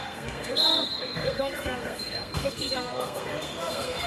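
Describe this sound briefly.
A basketball bouncing on a gym floor during a youth game, over steady chatter from the players and spectators, with the echo of a large gym.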